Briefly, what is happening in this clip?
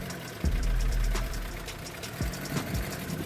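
Engines of off-road 4x4s running at low speed on a dirt track.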